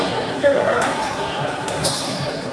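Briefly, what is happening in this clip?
Badminton rackets striking a shuttlecock during a doubles rally: a series of sharp smacks that echo in a large hall, over continual voices of players and spectators.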